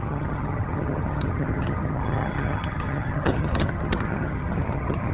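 Steady low outdoor background rumble, with four short sharp clicks, the loudest about three and a half seconds in and just before the end.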